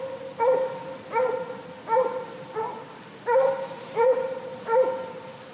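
Hunting hound baying over and over while trailing a fox's scent: short, full-voiced bays at a steady pitch, about one every three-quarters of a second.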